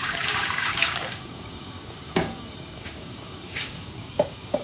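Milk poured from a jug into an aluminium pot, a splashing pour that tails off about a second in. Then a sharp knock, and two lighter knocks near the end.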